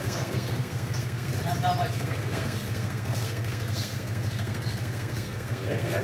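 A small engine idling steadily, a low even drone with voices talking faintly over it.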